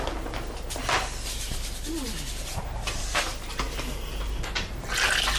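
Several scattered household knocks and clatters, then a kitchen tap running for about a second near the end.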